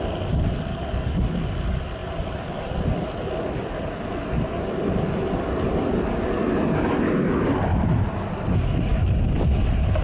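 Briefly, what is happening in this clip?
Wind buffeting the camera microphone on a moving road bike, with road noise from the tyres.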